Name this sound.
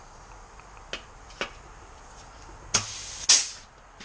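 air tool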